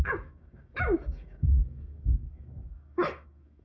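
Three short yelps, each falling steeply in pitch, mixed with dull thumps on a carpeted floor. The loudest thump comes just before the middle.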